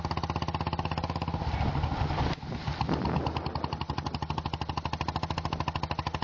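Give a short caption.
Royal Enfield single-cylinder motorcycle engine running under way, its pitch shifting a few times as the speed changes.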